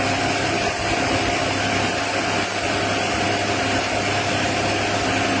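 A steady machine hum with background hiss, unchanging throughout, with a faint higher steady tone over a low drone.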